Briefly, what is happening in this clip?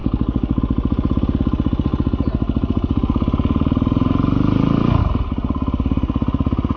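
Yamaha WR250R's 250 cc single-cylinder four-stroke engine pulling away and running at low speed through a course, with short breaks in the engine sound at gear changes.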